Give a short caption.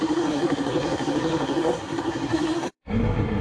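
Tractor engine running steadily as the tractor drives.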